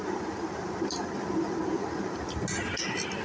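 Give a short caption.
Light clinks of fingers against a china plate as rice is mixed and gathered by hand, a handful of short taps.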